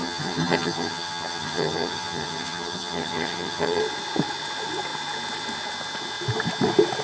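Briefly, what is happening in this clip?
Underwater ambience picked up through a dive camera's housing: scattered clicks and pops over a steady thin whine.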